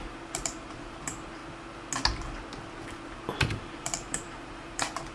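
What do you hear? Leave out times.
Computer keyboard keys and mouse buttons clicking at irregular intervals, a dozen or so sharp clicks over a faint steady hum.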